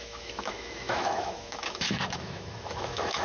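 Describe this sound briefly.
Scattered small clicks and rustles of handling noise.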